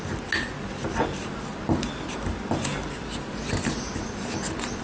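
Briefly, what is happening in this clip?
A few scattered clicks of a utensil against a small glass bowl while butter and flour are mixed into a release agent.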